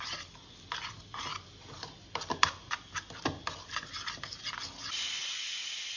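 A spoon stirring a thick mayonnaise-and-ketchup spread in a bowl, scraping and clinking against the sides in quick, irregular strokes. About five seconds in, this gives way to a steady hiss of steam escaping from a pressure cooker's weight valve.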